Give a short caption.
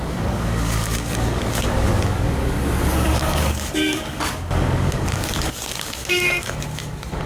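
Street traffic outside an open shopfront: a steady low rumble of passing vehicles, with a few short pitched toots and scattered light clicks.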